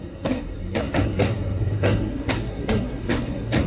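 Recovery work on a truck in a ravine: a string of sharp knocks, irregular at roughly two a second, over the steady hum of a running engine.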